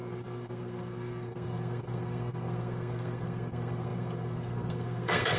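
A steady low hum, then near the end a short clatter of a few sharp knocks: a wooden spoon stirring and knocking against a cast-iron skillet of gravy.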